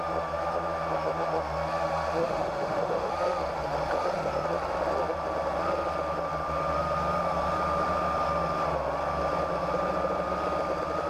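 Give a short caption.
Blade 350 QX quadcopter's electric motors and propellers buzzing steadily, heard close up from its own onboard camera, with a high whine that wavers slightly in pitch as the throttle changes.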